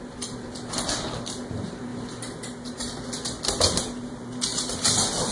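Claws and paws clicking and skittering on a hard wooden floor as a puppy and a cat run about. The taps are irregular and become busier and louder about three and a half seconds in.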